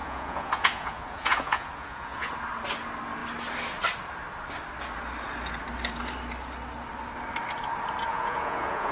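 A scattering of light metallic clicks and clinks as a small brass part and steel parallels are handled and set down on a milling machine vise, over a faint steady hum.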